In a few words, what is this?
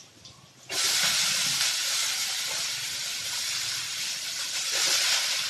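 frying pan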